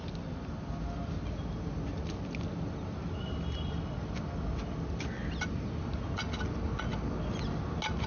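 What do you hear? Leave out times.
A small hand tool digging and scraping in bonsai potting soil beside the trunk.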